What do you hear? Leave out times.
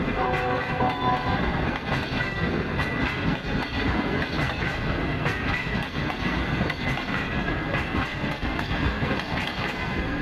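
Diesel locomotive hauling a passenger train passes close by.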